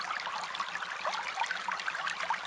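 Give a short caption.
Steady trickling of running water, with a continuous babbling crackle that does not change.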